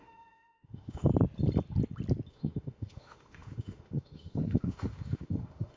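Water sloshing and splashing in a plastic foot basin as a foot and leg are rubbed and washed by hand, in irregular strokes, with light high tinkles among the splashes.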